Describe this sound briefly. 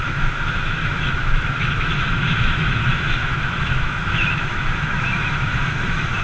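Steady wind and road noise from riding along a street, with a deep rumble underneath and a few short knocks.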